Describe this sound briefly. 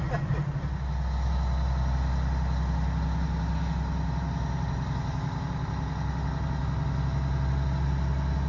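Caterpillar diesel engine of a 1986 Ford LTL 9000 truck pulling on the road, heard from inside the cab as a steady low drone.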